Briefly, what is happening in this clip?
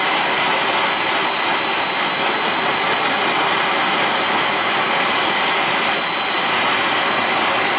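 Jet engines of a Boeing 767-300ER (General Electric CF6 turbofans) running with a steady rush and a constant high whine.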